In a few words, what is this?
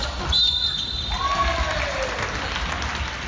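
referee whistle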